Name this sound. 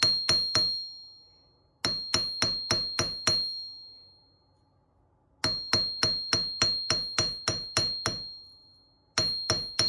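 hammer on anvil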